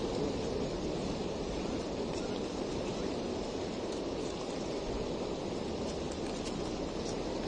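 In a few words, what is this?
ambient noise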